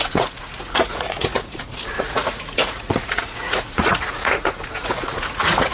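Irregular footsteps, scuffs and knocks on loose rock as people clamber through a narrow rock passage, with no steady rhythm.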